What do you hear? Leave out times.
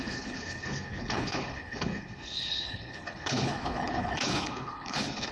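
Hard plastic clicks and clunks of a Sharp CMS-R260CD mini system's cassette deck being worked by hand, as its keys are pressed and the cassette door is opened. Several sharp clicks are spread through.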